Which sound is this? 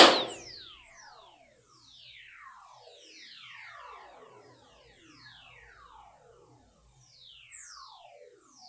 Sound effects > Other
Bathroom impulse response 1
Impulse response of the main bathroom in my house. Medium, tile walls and floor. (Speaker was placed in the shower box.)
bathroom, convolution, ir, reverb, reverberation